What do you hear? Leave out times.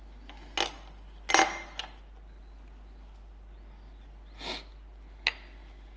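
Metal bar being handled and set into a steel machine vise on the milling machine: a series of separate metal clinks and knocks.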